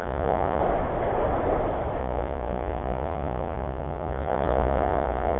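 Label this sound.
waves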